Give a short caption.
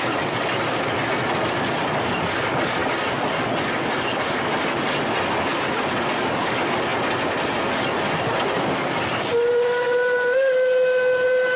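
Steam locomotive running, heard from inside the cab: a steady rush of exhaust, steam hiss and wheel noise.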